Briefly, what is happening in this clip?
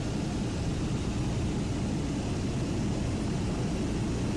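Single-engine propeller aircraft's engine and propeller running steadily, heard inside the cockpit with heavy airflow noise. The loud drone holds a near-constant level throughout.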